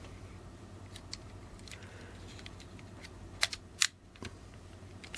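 Small sharp clicks and taps of plastic and metal camera parts as the Samsung ES10's circuit board and lens assembly are handled and worked loose from the body. A quick pair of clicks comes about three and a half seconds in, the loudest just after, and two more near the end, over a steady low hum.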